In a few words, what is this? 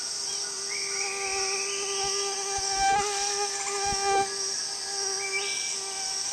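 mosquito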